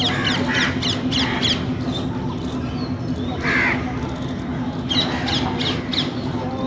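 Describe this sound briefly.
Animal calls: runs of short, quick high chirps.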